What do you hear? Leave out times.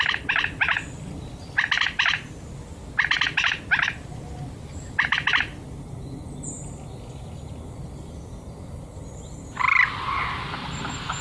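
Loud, harsh animal calls made of rapid pulses.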